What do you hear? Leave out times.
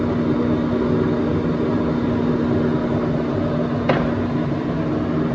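Gleason Model 14 Coniflex straight bevel gear generator running under power through a cutting cycle, a steady mechanical hum with a strong low tone.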